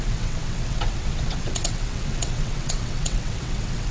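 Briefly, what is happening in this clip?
Computer mouse and keyboard clicks, about a dozen, sharp and irregularly spaced, over a steady low hum.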